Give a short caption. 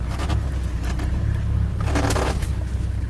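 Toyota Land Cruiser engine running at low speed, heard from inside the cabin as a steady low drone. The body knocks and rattles now and then as it crawls over rough, rocky ground.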